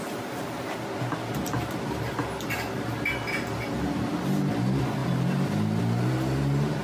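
Eating by hand from a steel plate: fingers mixing and squeezing rice against the plate, with light clicks, a brief metallic clink about halfway through, and chewing. From about the middle on, a faint low-pitched sound that wavers in pitch runs underneath.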